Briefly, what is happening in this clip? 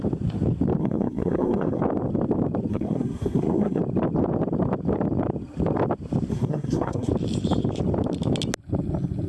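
Wind buffeting the microphone in loud, gusty rushes.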